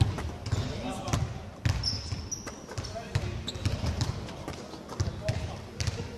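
Basketballs bouncing irregularly on a hardwood court in a large empty arena, with faint voices in the background.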